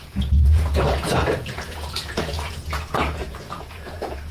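Hands scrubbing a wet cat's hind legs in a bathtub, with a string of small, irregular splashes and wet rubbing in shallow water.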